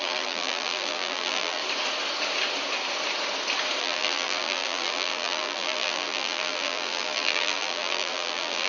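Dense, steady patter of many small plastic balls bouncing and clattering down the grooved metal steps of a running escalator.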